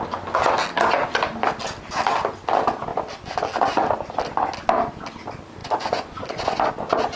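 A dog chewing and nosing a plastic bottle, the crushed plastic crackling and crinkling in quick, irregular bursts.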